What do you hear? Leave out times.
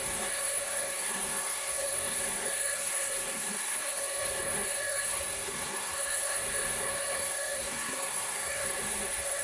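Old Dremel rotary tool running steadily at high speed as the spindle of a home-built CNC mill, a high-pitched whine.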